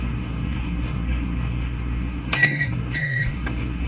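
EcoFlow Delta Pro Ultra home backup system switching to battery power after the grid feed is cut: relays clicking a few times and two short high beeps about two and a half seconds in, over a steady low hum.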